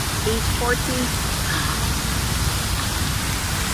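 Steady outdoor noise of wind buffeting a phone microphone, a rough rumble with hiss over it, broken by one short spoken word about a second in.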